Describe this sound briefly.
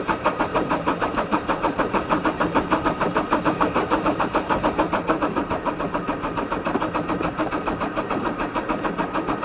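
12¼-inch gauge steam locomotive running under steam, heard from its footplate: a steady, fast, even rhythm of exhaust beats.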